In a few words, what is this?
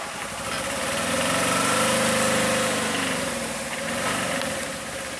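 truck engine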